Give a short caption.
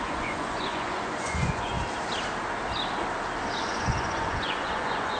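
Small birds chirping in short, quick calls over a steady outdoor background hiss, with a couple of brief low thumps of wind on the microphone.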